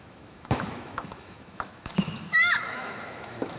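Table tennis ball clicking off paddles and the table several times in the first half, then a short high-pitched sound with a falling pitch.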